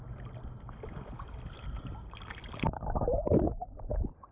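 Water splashing and gurgling over a GoPro's microphone as the camera dips into the surface, with a sharp splash about halfway through. Near the end the sound drops and turns muffled as the housing goes under.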